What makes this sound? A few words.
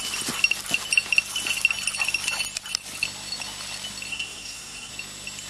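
bell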